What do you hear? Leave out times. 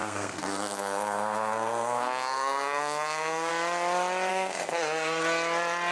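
Hillclimb race cars, a Volkswagen Golf Mk4 and a BMW E36, accelerating hard uphill at full throttle. The engine note climbs through the gears and drops at each shift.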